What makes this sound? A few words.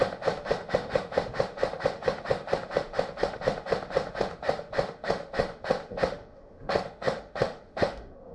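airsoft rifle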